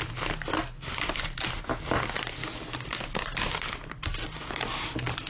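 Plastic candy packaging crinkling as it is handled, a dense run of irregular crackles.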